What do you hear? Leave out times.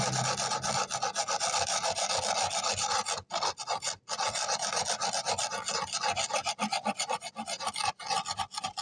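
A flat-tipped metal scraper scraping thick crusted rust off a very rusty antique knife blade in quick repeated strokes, a gritty rasping as the rust flakes away.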